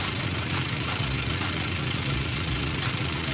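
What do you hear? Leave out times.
Vehicle engine idling steadily, a low even hum under a constant hiss.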